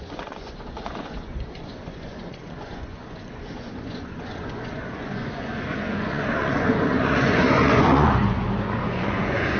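A motor vehicle approaching and passing close by on the road, its engine and tyre noise swelling to a peak about seven and a half seconds in and then easing, with another swelling at the very end.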